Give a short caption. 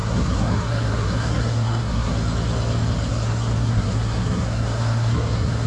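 A steady low mechanical drone at a constant pitch.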